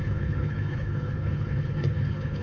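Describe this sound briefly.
Hot-air rework station handpiece blowing steadily, a constant hum and rush of air, used to dry a water-damaged iPhone logic board. A few light clicks and knocks come from the bench.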